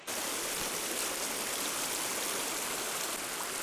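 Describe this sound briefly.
River water rushing over rocks, a steady hiss of current.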